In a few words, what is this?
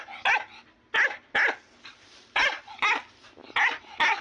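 dog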